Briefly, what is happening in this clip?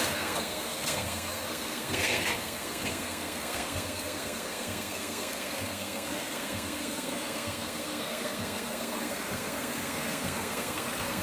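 Veneer peeling line machinery running: a steady hum of electric motors and conveyors.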